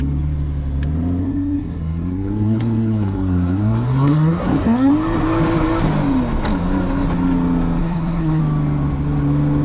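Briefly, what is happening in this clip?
Nissan Cefiro A31's engine, straight-piped with no muffler, heard from inside the cabin as the car pulls away: the engine note climbs and drops several times with the gear changes, in two runs.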